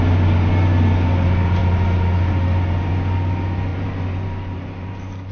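John Deere 7R 290 tractor's six-cylinder diesel engine running steadily under way, a deep drone heard from inside the cab. It fades away over the last few seconds.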